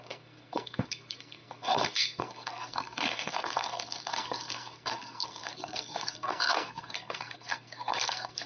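Cellophane shrink-wrap crinkling and crackling as it is stripped from a cardboard trading-card box, then the box's cardboard flap being pulled open, with irregular sharp clicks and rustles.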